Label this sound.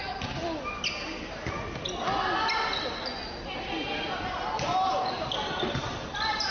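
volleyball game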